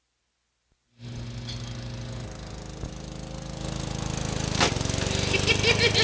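A small petrol engine, a lawn mower's, starts up about one and a half seconds in and runs with a rapid, even chugging that grows louder, with a sharp click a little past halfway. Near the end a man's voice speaks and laughs over it.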